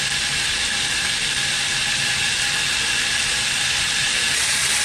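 Crumbled breakfast sausage sizzling steadily as it browns in a skillet. The sizzle starts suddenly and turns a little brighter about four and a half seconds in.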